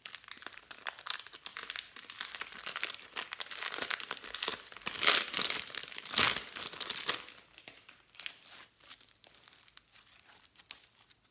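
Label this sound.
plastic bag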